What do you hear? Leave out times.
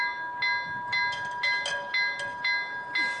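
Railway level crossing warning bell ringing as the crossing activates for an approaching train.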